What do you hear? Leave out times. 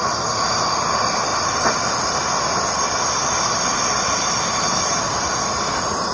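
Gas blowtorch flame blowing steadily into a small can forge, a continuous even hiss that does not change.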